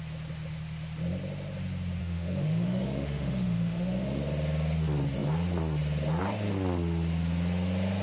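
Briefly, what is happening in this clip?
Pickup truck engine sounding through a newly fitted Spoon Sport aftermarket muffler: it idles steadily.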